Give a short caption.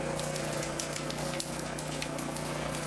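A garage fire burning, with dense crackling and popping over a steady low hum.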